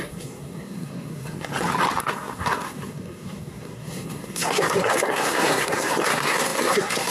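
Water sloshing and splashing in a plastic basin as a hand scrubs a muddy toy fire truck under the water, turning louder and busier about halfway through.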